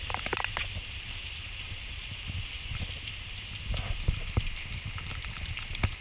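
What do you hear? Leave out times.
Heavy rain falling steadily, with many sharp, irregular taps of drops striking close to the microphone.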